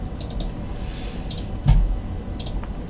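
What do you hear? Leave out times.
Scattered computer mouse and keyboard clicks.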